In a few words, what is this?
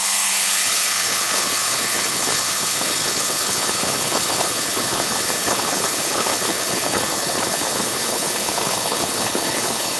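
fan motor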